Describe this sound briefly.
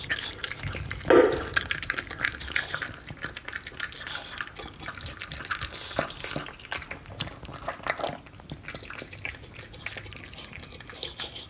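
A chihuahua chewing and licking a hard-boiled egg out of a stainless steel bowl, making a long run of small wet smacking and lapping clicks.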